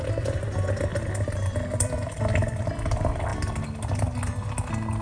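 Hot water poured from a kettle in a steady stream into a glass French press over grated ginger and spices, its tone rising slightly in pitch as the jug fills. A light click about two seconds in.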